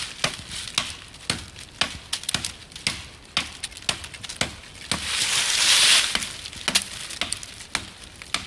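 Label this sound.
axe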